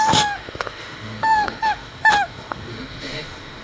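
West Highland white terrier giving three short, high whines or yelps in play, each sliding slightly down in pitch, with a few sharp clicks.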